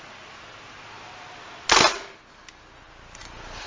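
A Tippmann 98 Custom paintball marker firing a single CO2-powered shot about halfway through: one sharp pop with a short fading tail.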